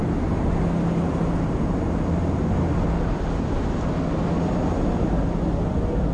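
A whale-watching boat's engine running steadily under way: a constant low drone under a loud rush of wind and water.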